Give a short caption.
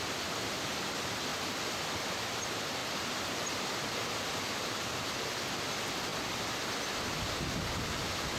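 Steady rush of a tall waterfall's falling water.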